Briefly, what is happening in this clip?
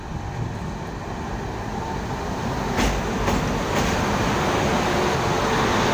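Electric locomotive hauling a freight train of covered wagons, approaching and passing close by on a steel girder bridge. Its rumble grows steadily louder.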